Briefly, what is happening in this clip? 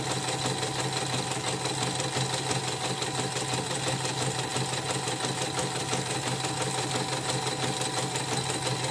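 CNY portable embroidery machine stitching a design with its cover off, on a test run after servicing: its needle and freshly sanded rotary hook make a fast, steady stitching rhythm.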